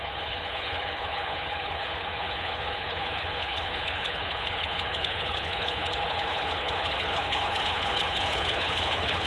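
Several diesel-electric freight locomotives approach and pass close by, their engines running and growing steadily louder, with a steady high note over the engine noise.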